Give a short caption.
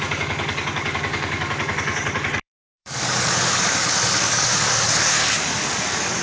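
An engine idling with a steady, rapid throb.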